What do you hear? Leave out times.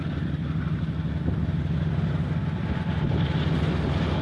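KiwiRail DXC-class diesel-electric locomotive approaching and passing close by. Its engine's low steady drone grows louder along with wheel-on-rail noise.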